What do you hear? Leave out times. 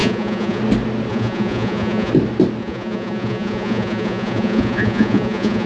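Cordless Ryobi drill driving wood screws into a 2x4 frame.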